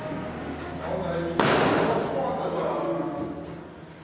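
A balloon bursts once, a sharp bang about one and a half seconds in that echoes briefly in the large hall, with people talking around it.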